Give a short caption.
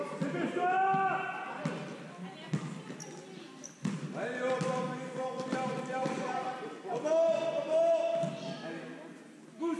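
Basketball being dribbled and bounced on an indoor sports-hall floor during play, with raised voices calling out over it in the hall.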